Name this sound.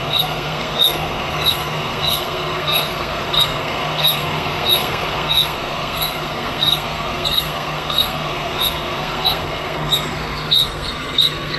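coffee roaster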